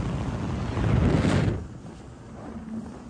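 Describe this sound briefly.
Jet ski engine running at speed under a loud rush of wind and water spray on the microphone.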